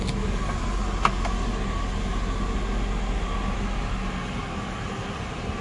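Electric motor of a 2010 Mercedes-Benz E350 Coupe's panoramic sunroof running steadily with a faint whine as the glass panel slides back to open, with a few small clicks.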